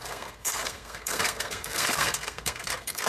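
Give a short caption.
A knife cutting and pulling apart slow-cooked tenderloin on aluminium foil, with a quick, irregular run of clicks, taps and scrapes of the blade on the foil and pan.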